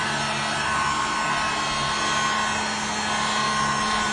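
Hair dryer running steadily, blowing hot air across the surface of freshly poured liquid polyurethane to drive out microscopic bubbles: an even rush of air with a faint steady hum.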